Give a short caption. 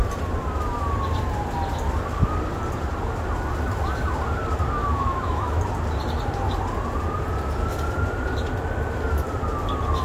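An emergency-vehicle siren wailing.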